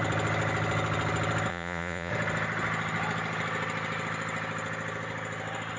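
Rebuilt Detroit Diesel two-stroke diesel engine running steadily, growing gradually fainter through the second half.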